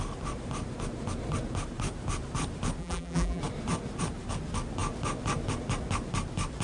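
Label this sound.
pencil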